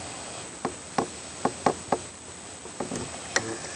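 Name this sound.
clicks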